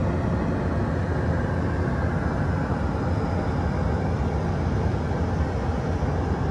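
Steady in-flight roar of a Boeing 757-200 at cruise, airflow and engine noise heard inside the lavatory, with one short click near the end.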